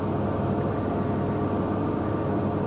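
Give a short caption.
Steady mechanical hum made of several held tones, unchanging throughout.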